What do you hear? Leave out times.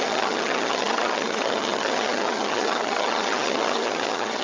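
Coastguard search-and-rescue helicopter hovering overhead during a winch lowering.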